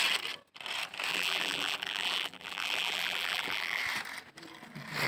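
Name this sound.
toy truck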